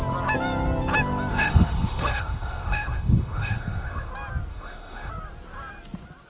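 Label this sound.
goose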